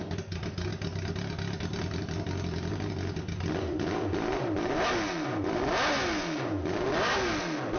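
Honda CBR1000RR inline-four engine, freshly rebuilt with handcrafted piston rings, idling steadily and then revved in a quick series of throttle blips from about three and a half seconds in, each one rising and falling in pitch.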